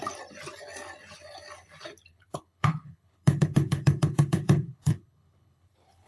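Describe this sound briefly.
A spoon stirring water in a plastic mixing bowl, with clattering and scraping against the bowl and water sloshing.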